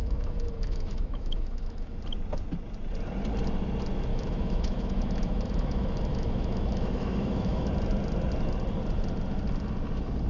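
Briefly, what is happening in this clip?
Camper van driving: a steady engine and road rumble with no clear breaks.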